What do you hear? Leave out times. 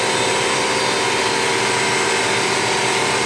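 Oce Arizona UV flatbed printer running while it prints on an aluminum panel: a steady mechanical whir with several held tones over a hiss.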